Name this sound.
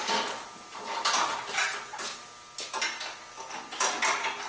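objects handled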